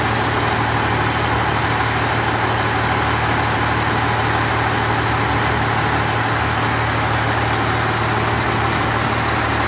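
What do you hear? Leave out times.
Diesel engine of the Tatra 162 prototype dump truck running steadily, with a low, even hum.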